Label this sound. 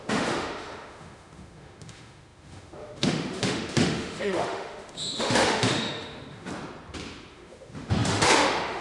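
squash ball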